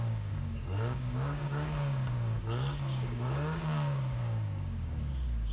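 Car engine revved three times in quick succession, its pitch rising and falling with each blip of the throttle, then dropping back toward idle near the end. The exhaust is loud and heard up close.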